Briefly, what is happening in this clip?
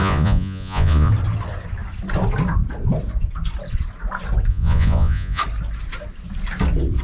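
Sea water slapping and sloshing against the hull of a drifting boat, with an uneven low rumble that swells and fades and scattered small knocks.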